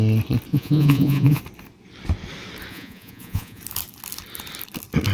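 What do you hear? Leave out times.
Cellophane shrink wrap on a CD jewel case crinkling and tearing as it is cut and pulled open, with many small crackles.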